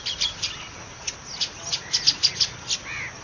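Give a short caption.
Baya weaver colony chattering: dense runs of short, high chirps and sputtering calls.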